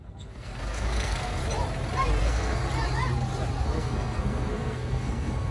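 Tilt-tray tow truck's diesel engine running with a steady low drone, under people talking.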